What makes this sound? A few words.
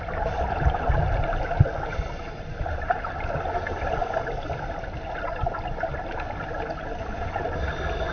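scuba bubbles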